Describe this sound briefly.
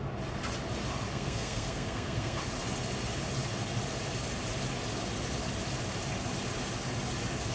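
Curry sauce boiling in a wok over a gas burner turned up high: a steady bubbling with a few louder pops.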